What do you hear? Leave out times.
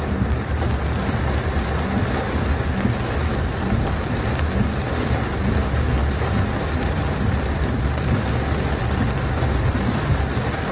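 Heavy rain pelting a moving car, with a steady low rumble underneath.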